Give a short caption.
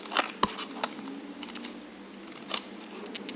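Small scissors snipping pieces out of a thin water-slide nail decal sheet: a run of faint, irregular snips, a few sharper than the rest.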